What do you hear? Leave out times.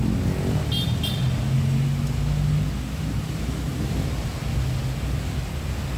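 Street traffic.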